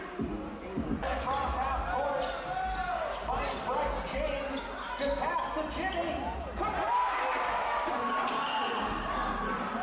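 A basketball being dribbled on a gym floor, repeated sharp bounces, with players' and spectators' voices around it.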